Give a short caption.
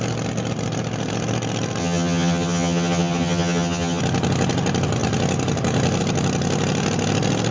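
Super modified two-wheel-drive pulling truck engines running loud.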